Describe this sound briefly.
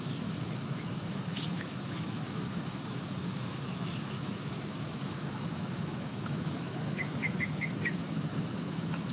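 Steady, high-pitched chorus of insects over a steady low rumble of distant traffic.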